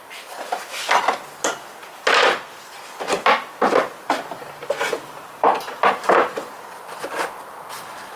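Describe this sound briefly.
Hand work on a plywood saw table: many sharp clicks and knocks of wooden and metal parts being handled.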